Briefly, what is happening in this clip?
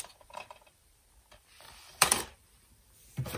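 Plastic DVD cases being handled and shuffled, with a few sharp clacks as cases knock together and softer rubbing in between.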